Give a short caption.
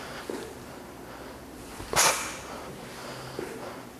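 A man doing step-up hops on a plyo box gives a sharp, forceful breath with each hop.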